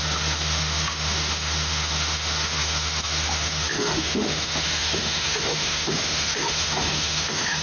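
Squid pieces sizzling in a hot wok as they stir-fry, with a wooden spatula scraping and turning them in short strokes from about halfway through.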